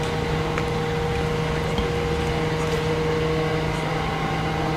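A steady machine hum at an unchanging pitch.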